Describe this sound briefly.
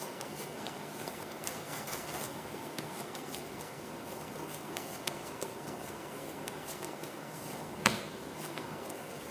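Hands pressing and rolling a piece of bread dough on a silicone baking mat: faint soft rubbing and light taps.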